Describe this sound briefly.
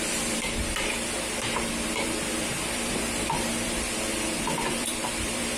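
Metal spoon tapping and scraping in a soup bowl as people eat, with scattered light clicks of cutlery and dishes over a steady background hiss.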